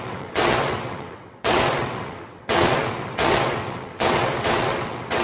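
CZ 805 Bren 5.56 mm rifle fired in a steady string of single shots, roughly one a second. Each shot rings on in a long echo off the walls of the indoor range.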